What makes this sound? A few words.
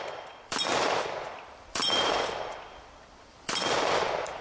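pistol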